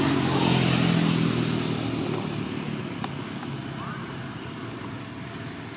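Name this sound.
vehicle engine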